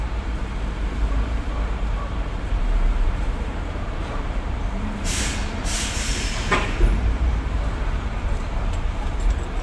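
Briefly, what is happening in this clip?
A wrench clicking and knocking on the fittings of a diesel inline injection pump, over a steady low rumble.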